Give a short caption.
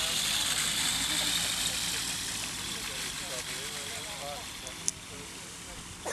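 Light aircraft engines at an airfield.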